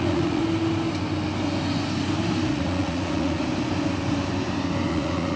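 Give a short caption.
JCB tracked excavator running steadily as it digs soil and swings to load a dump truck: an even engine drone with a constant tone over it, never rising or dropping away.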